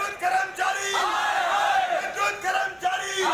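A crowd of men shouting protest slogans together, short phrases repeated about once a second.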